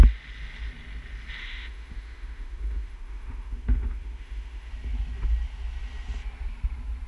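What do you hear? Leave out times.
Wind buffeting an action camera's microphone during a tandem paraglider flight, a steady low rumble.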